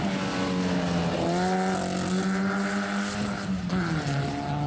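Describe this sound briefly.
A rear-engined Škoda Estelle rally car's four-cylinder engine driven hard on gravel.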